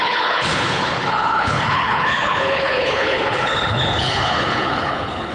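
Volleyball being served and struck during a rally in a large gym hall: several sharp ball hits, the first about half a second in, each echoing off the hall, with players' voices calling throughout.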